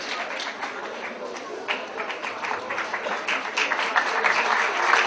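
Audience applauding: a dense patter of many hands clapping, dipping slightly in the first seconds and building again near the end.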